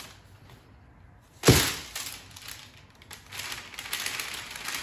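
One hard thump on the kitchen counter about one and a half seconds in, as the upturned banneton basket of sourdough dough is brought down onto parchment paper, followed by a steady rustle of parchment paper being handled under the basket.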